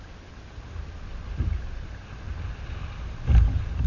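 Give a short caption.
Wind buffeting the camera microphone and choppy water slapping against a kayak hull, rising and falling in gusts.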